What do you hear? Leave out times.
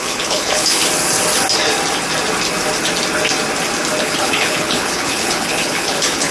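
Water spraying hard from a RAINVISTA six-function handheld shower head onto glass and tile: a steady hiss that brightens and dulls several times as the spray setting is switched between a narrow jet and a wide mist.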